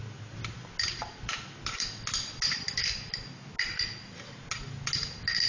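A spoon tapping against a glass bowl to knock grated paneer out into a food processor jar: a run of light, irregular glassy clinks, about two to three a second.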